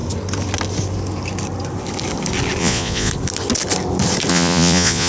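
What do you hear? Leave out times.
Boots and body shifting on crusty ice, with scattered small clicks and rustles.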